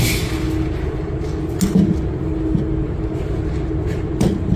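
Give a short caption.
Steady low hum of an indoor range, with a few sharp clicks and knocks from handling loaded pistol magazines and the pistol.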